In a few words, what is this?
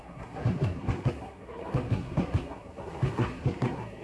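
train wheels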